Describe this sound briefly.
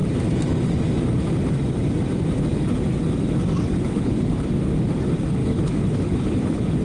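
Steady cabin roar of a Boeing 737-800 on approach, heard from a window seat over the wing: the CFM56-7B turbofan engines and rushing air.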